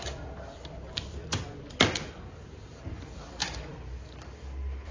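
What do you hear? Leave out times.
Vinyl wrap film being stretched and pressed onto a car hood with a hand squeegee: the squeegee rubs along the film, and the taut film gives several sharp, separate clicks and snaps.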